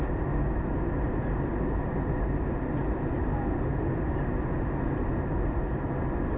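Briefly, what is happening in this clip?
Steady cabin noise inside an Airbus A321 airliner in flight: the drone of its jet engines and rushing airflow, with a few faint steady tones and occasional faint ticks.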